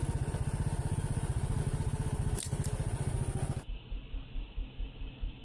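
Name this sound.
engine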